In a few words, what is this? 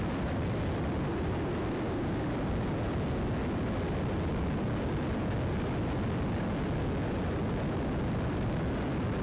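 aircraft engine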